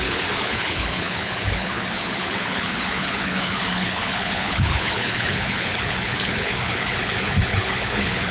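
Steady hiss of a room air conditioner running, with three faint knocks in the second half.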